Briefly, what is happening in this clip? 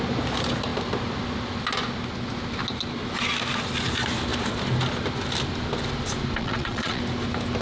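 Ratchet and socket working a Torx T30 bolt loose: scattered light metallic clicks and taps at irregular intervals, over a steady low hum.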